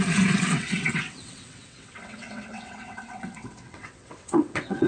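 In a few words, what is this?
pouring liquid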